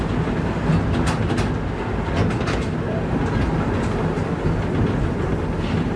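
Lartigue Monorail replica train running on its raised single rail, heard from aboard a carriage: the steady hum of the diesel locomotive and running gear, with irregular clicks and clacks from the wheels on the track.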